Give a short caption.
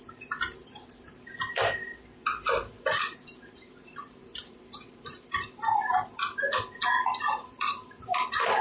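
Small screwdriver clicking and scraping against metal screws and a laptop heatsink as it is fastened onto the motherboard.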